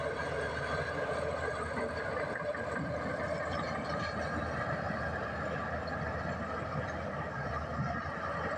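Komatsu D61EX crawler bulldozer working: its diesel engine runs steadily under load and the steel tracks run as it pushes a pile of earth, then turns.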